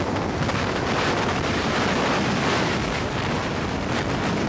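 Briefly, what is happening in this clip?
Wind buffeting the camera microphone on a motorcycle riding at highway speed: a loud, steady rush that covers any engine sound.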